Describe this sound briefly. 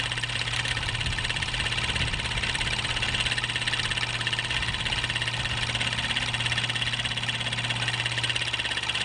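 Bowman M101 model steam engine running steadily. Its single horizontal cylinder drives a heavy brass flywheel, and its beat sounds like an old English motorcycle.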